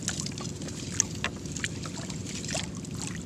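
Wet gillnet being hauled hand over hand out of the sea over the side of a small outrigger boat: scattered small splashes, drips and clicks of the mesh and water over a steady low rumble.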